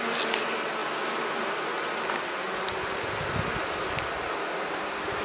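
A honeybee colony buzzing steadily over an open hive, the bees stirred up by the inspection. A few faint clicks are heard among the buzz.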